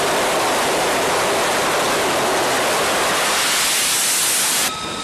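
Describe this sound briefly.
F-35C jet engines (Pratt & Whitney F135 turbofan) on a carrier flight deck.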